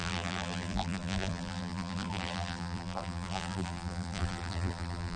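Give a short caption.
A hooked redfish splashing and thrashing at the surface beside a kayak, many small irregular splashes and water droplets, over a steady low rumble.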